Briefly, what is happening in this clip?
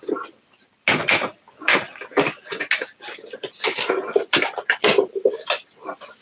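Cardboard and plastic toy packaging being handled and opened: many small crackles and taps throughout.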